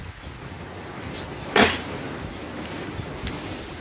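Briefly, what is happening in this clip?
A gap wedge striking a golf ball off a driving-range mat on a chip shot.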